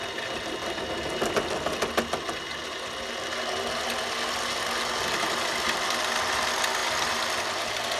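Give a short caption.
Central Machinery mini lathe running with a carbide tool facing the cut end of a bolt in the chuck: a steady motor and cutting noise.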